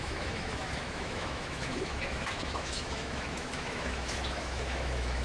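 Steady rain falling, an even hiss with a few faint scattered ticks.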